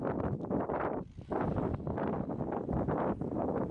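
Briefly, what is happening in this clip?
Wind buffeting the microphone in irregular gusts. The V6 of a 2003 Ford Escape can be heard faintly underneath as the SUV works its way up a snowy slope.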